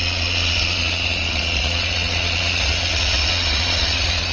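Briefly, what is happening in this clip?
Random orbital buffer with a coarse foam pad running steadily, polishing black wax into a faded powder-coated steel post: a constant motor whine over a deep hum.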